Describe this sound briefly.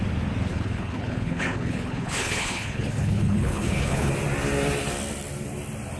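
Busy city street traffic: motor vehicle engines running and passing close by.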